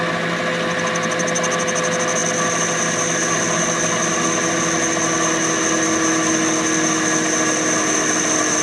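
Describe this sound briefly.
CNC lathe running as a carbide insert cuts a spinning Delrin bar into a dome.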